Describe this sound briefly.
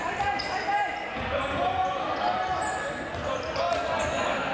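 Basketball game in a gymnasium: the ball bouncing on the court, players' shoes on the floor, and a crowd of student spectators shouting throughout, echoing in the hall.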